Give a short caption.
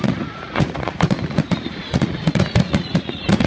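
Fireworks display.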